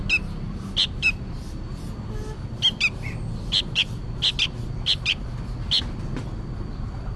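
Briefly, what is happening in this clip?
Sooty-headed bulbul (kutilang) chick begging for food: short, sharp high chirps repeated over and over in quick pairs and threes.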